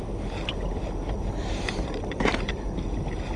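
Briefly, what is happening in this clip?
Steady low rumbling noise aboard a small fishing boat.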